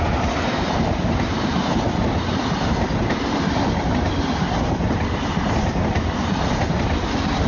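InterCity 125 high-speed diesel train passing at speed close by. The power car goes by at the start, then the Mark 3 coaches follow with a steady rumble of wheels on rail and a run of clicks over the rail joints.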